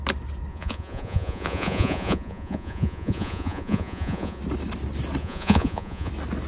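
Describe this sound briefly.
Cardboard box being opened by hand: a knife slitting the packing tape, the flaps pulled back, and packing paper rustling, heard as scattered short clicks and scrapes.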